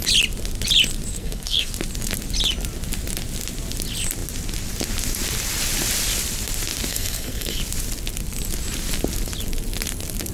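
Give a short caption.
Wood fire crackling, with sharp pops and snaps scattered throughout.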